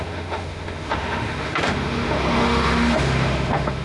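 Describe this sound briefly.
Hands working on wiring and parts behind a truck's dashboard: scattered sharp clicks and knocks, a few of them louder, over a low steady hum.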